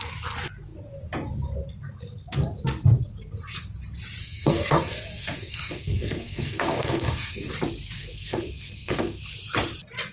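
A silicone spatula stirs and scrapes across a granite-coated nonstick frying pan, through hot syrup and then through grated coconut mixed into it. A soft sizzling hiss runs under the strokes over the second half, with a couple of sharp clicks about halfway.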